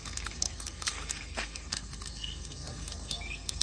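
Birds chirping in short up-and-down calls from about halfway in, over a steady low background hum, with a few small clicks early on.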